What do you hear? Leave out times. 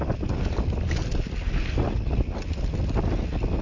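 Wind buffeting the microphone of a camera riding on a mountain bike at speed down a dirt trail, over a steady rumble of tyres on the ground. Frequent sharp rattles and knocks come from the bike as it hits bumps.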